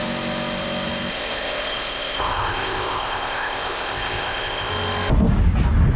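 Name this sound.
jigsaw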